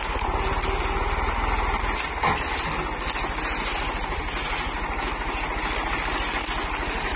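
Tractor engine idling steadily with an even low throb, with the odd rustle and knock of cane stalks being loaded.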